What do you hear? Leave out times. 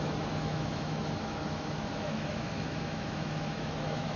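Several large farm tractors' diesel engines idling together, a steady low drone with a thin higher tone above it.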